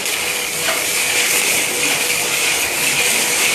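Stick (shielded metal arc) welding arc burning on a steel pipe joint: a steady crackling sizzle, a little louder from about half a second in.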